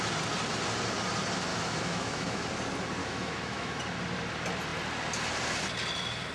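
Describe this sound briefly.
The diesel engine of a mobile crane running steadily.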